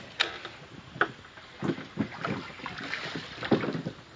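Wooden sampan being rowed: oar strokes splashing and sloshing in the canal water, with sharp knocks of wood on wood now and then, coming more often in the second half.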